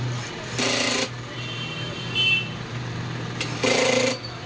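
Electric screwdriver whirring in two short bursts about three seconds apart, turning the screws of an amplifier's metal cover.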